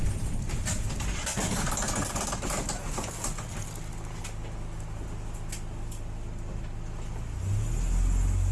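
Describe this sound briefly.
Running noise of a passenger vehicle heard from inside while riding.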